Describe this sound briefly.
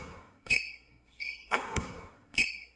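Basketball dribbling on a hardwood court, a run of sharp bounces, with short high sneaker squeaks and voices underneath.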